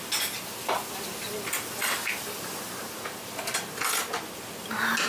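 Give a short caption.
Ceramic dishes and cups clinking and knocking on a wooden table.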